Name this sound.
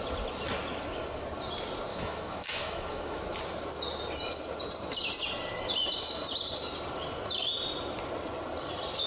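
songbird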